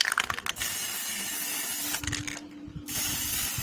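Aerosol spray paint can hissing in two bursts, with a short break in the middle. A quick run of clicks comes at the very start.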